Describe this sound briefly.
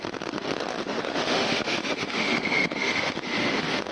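Aerial fireworks display going off continuously: a dense crackle and popping of bursting shells and rising rockets.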